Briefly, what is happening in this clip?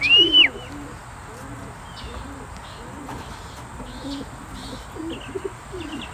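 Racing pigeons cooing, short low warbling calls one after another, with small birds chirping faintly.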